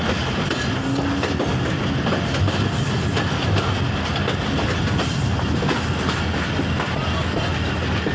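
Passenger train coaches rolling along the track at low speed, heard from aboard the moving train: a steady rumble of wheels on rails with frequent short clicks and clatter.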